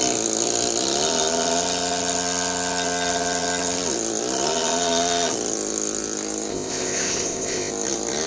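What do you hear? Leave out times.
Pneumatic carving hammer driving a steel chisel into marble: a rapid buzzing chatter whose pitch wavers as the tool is worked.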